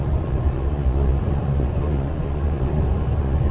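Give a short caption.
Tobu 200 series limited express electric train, which runs on traction equipment and bogies taken over from the 1720 series DRC, heard from inside a passenger car while running.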